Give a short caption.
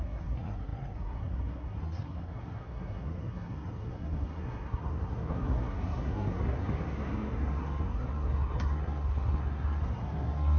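A motor vehicle's engine passing by.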